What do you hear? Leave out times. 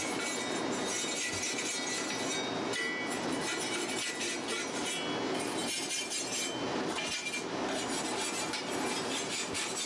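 Steel wool pad scrubbed hard back and forth over the metal burner tubes of a commercial broiler, a continuous rasping scrape broken by many small metal clinks and knocks as it works grease residue off the burners.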